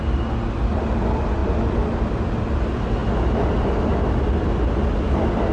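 New York subway station ambience: a steady low rumble of a subway train, growing slightly louder about a second in, with faint high thin tones above it.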